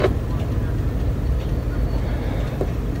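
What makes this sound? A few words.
rhinestone pen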